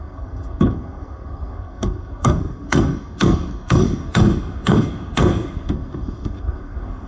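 Hammer blows fastening a corrugated PVC roofing sheet to a wooden roof frame: two separate strikes, then a steady run of seven sharp blows about two a second, trailing off into a few lighter taps.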